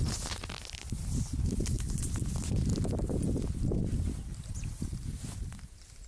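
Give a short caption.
Gusty wind buffeting the microphone.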